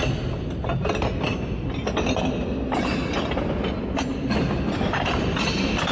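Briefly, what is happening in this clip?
Footsteps on a floor of loose, heavy iron face-plates: the metal faces clank and clink against each other underfoot with a short metallic ring.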